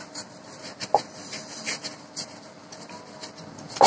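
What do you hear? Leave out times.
Hands rolling rice-flour dough on a wooden board.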